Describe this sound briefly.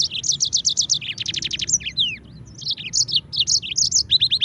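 Yellow-fronted canary (Mozambique canary) singing: bursts of rapid high trills and quick sweeping notes, in several phrases with pauses between them.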